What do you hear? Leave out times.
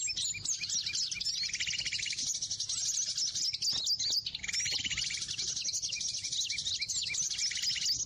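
Loud, dense chorus of many small songbirds chirping and twittering over one another.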